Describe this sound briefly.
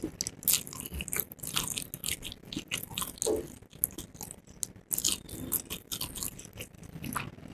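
Close-miked biting and chewing of crispy fried chicken: a steady run of irregular sharp crunches and crackles as the breading breaks up in the mouth.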